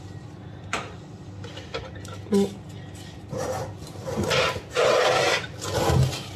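A few knocks and bumps of things set down on a countertop, then loud rustling of plastic cling film around a chilled cake in its tin as it is handled.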